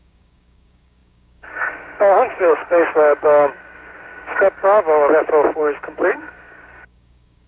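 A voice over a narrow-band radio communications loop, speaking in two short phrases, with a steady whistle tone under it while the channel is open. The transmission cuts in about one and a half seconds in and cuts off shortly before the end.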